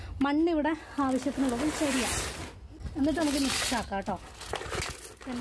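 A woman speaking in short phrases, with bursts of rustling and scraping between them.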